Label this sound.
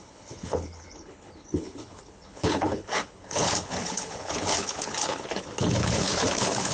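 compost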